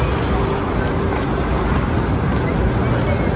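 Steady outdoor street ambience: a low rumble of road traffic with faint voices of passersby.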